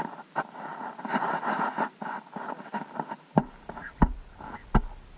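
Boots stepping and shuffling on the ice floor of an ice-fishing shack, heard through a microphone about 6 feet under the ice: a run of muffled clicks and scrapes, then three heavier thumps in the second half.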